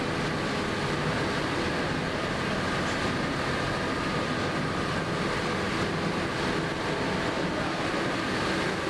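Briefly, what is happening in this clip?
Ship's engine-room machinery running: a loud, steady drone with several constant hum tones running through it.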